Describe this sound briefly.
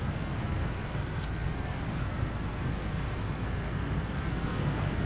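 Steady low rumble of traffic idling at a red light.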